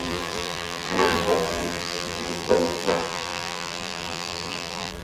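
Large potato chunks sizzling as they shallow-fry in hot oil in a stainless-steel pot, being turned until lightly golden. A wooden spoon stirs them, scraping and knocking against the pot a few times. The sizzling drops away sharply about four and a half seconds in.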